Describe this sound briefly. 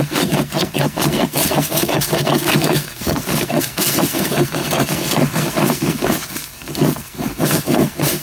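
A stick pushed up inside a hollow log and twisted, scraping and knocking rapidly and unevenly against the wood, to twist out a squirrel hiding inside.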